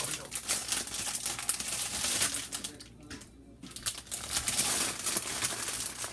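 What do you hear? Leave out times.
Plastic chip bag crinkling and rustling as it is handled and chips are shaken out onto a plate. It goes on in spells, with a few short pauses.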